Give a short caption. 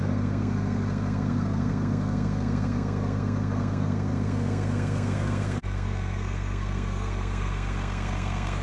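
Compact diesel tractor engine running steadily under the front loader while it carries and sets down a round hay bale. Its steady note shifts abruptly a few times.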